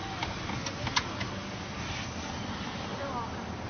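Steady road and engine rumble inside a moving car's cabin, with a couple of small clicks about a second in.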